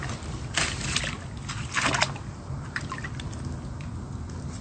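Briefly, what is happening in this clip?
A fishing magnet on a rope being pulled up out of shallow river water.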